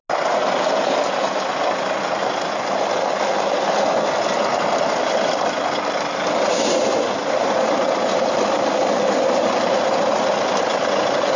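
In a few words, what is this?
truck engine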